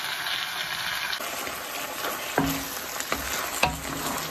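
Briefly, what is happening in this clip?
Chicken and vegetable stir-fry sizzling in a wok while a wooden spoon stirs and scrapes it around the pan, with a few sharp knocks of the spoon against the wok.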